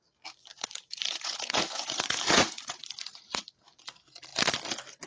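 A foil trading-card pack wrapper being torn open and crinkled, with small clicks from handling. The crinkling is densest for a couple of seconds and flares again briefly near the end.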